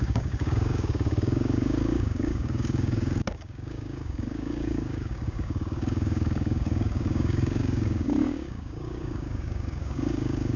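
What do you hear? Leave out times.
Motorcycle engine running continuously, its note rising and falling with the throttle.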